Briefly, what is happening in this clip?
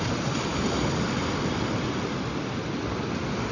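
Ocean surf.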